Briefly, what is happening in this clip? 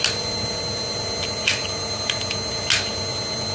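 Irregular sharp plastic clicks from fidget toys being handled and turned, such as a rainbow puzzle ball, over a steady faint high whine.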